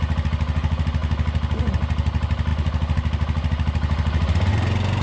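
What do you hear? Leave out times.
Stels Leopard quad's warmed-up engine idling steadily close by.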